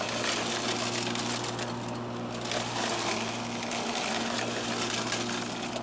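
Home-built electric lawnmower's 1 hp Century electric motor humming steadily under load while its blade chops through tall brush, with a dense crackling and snapping of stems and debris being cut and thrown out. The motor keeps its speed and does not stall.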